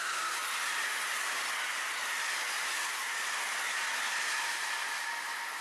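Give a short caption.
Amtrak passenger train of Amfleet coaches passing at speed: a loud, steady rush of wheels on rail.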